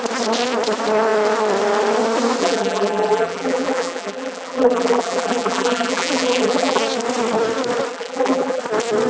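Honeybees buzzing loudly around an opened hive: a dense, steady drone whose pitch wavers slightly.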